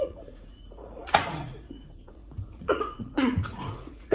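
A person coughing about four times, in short separate coughs spread a second or so apart, from the burn of very spicy ramen.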